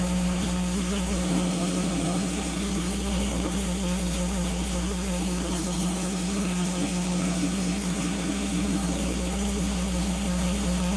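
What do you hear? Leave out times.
Steady electrical mains hum with a buzz of evenly spaced overtones in the broadcast audio, unchanging throughout.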